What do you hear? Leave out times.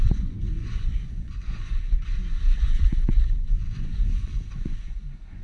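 Skis sliding and scraping over packed snow on a run of turns.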